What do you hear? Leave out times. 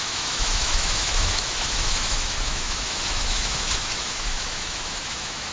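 Wind blowing through a field of dry, dead corn stalks, the papery leaves rustling in a steady hiss. The hiss swells and eases in several gusts.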